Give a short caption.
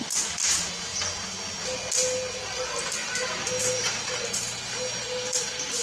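Charcoal fire under rotisserie meat, crackling with about seven sharp, irregular pops over a low steady hiss.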